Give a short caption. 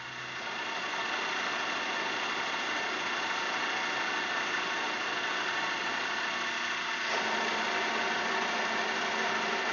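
Ikeda RM-1175 radial arm drill press's spindle drive and geared head (7.5 hp main motor) spinning up, running steadily with a gear whine.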